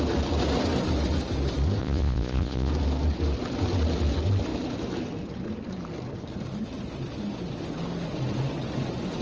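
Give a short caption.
Heavy rain falling steadily, a continuous hiss.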